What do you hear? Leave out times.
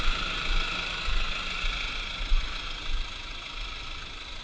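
A tractor engine idles steadily, with irregular low thumps on the microphone.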